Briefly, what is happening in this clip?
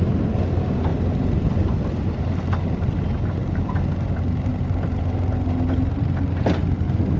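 Old GMC tow truck's engine running and revving as it drives through mud, with wind noise on the microphone.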